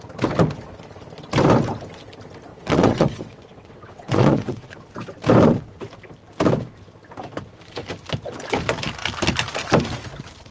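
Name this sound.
fishing boat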